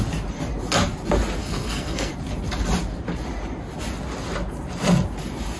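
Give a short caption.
A large cardboard box being handled, opened and tipped over: rubbing and scraping of cardboard with several sharp knocks.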